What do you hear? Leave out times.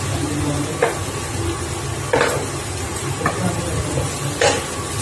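A spatula stirs a paneer bharta mixture frying in oil in a nonstick pan, over a steady low sizzle.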